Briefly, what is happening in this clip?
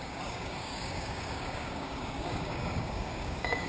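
Wind rumbling on the microphone over the faint running of 1/10-scale four-wheel-drive RC buggies on the track.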